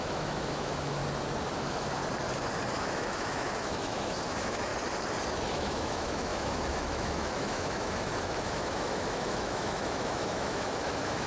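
Floodwater of the storm-swollen Colima river rushing past in a steady, unbroken wash of water noise: the river still in strong spate after the storm.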